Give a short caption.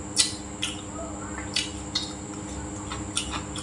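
Eating sounds: chopsticks clicking and scraping against a stainless-steel bowl of rice, with chewing. The clicks are short and irregular.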